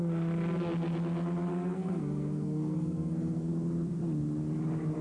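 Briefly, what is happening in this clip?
Single-seater racing car engines running hard as the cars pass through a corner.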